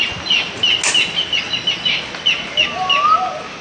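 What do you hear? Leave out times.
Birds chirping and trilling: repeated short arched chirps and fast rapid trills.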